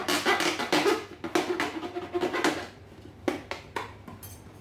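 Kitchen knife cutting through a thin plastic soda bottle: a dense, squeaky crackling of the plastic for about three seconds, then a few separate crinkles as the cut pieces are handled.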